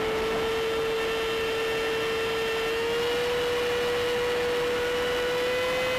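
Electric ducted fan of an Airfield F-15 RC jet whining steadily in flight, heard up close through the onboard FPV camera's microphone. Its pitch has just dropped and holds low, then creeps up slightly about halfway through and again near the end.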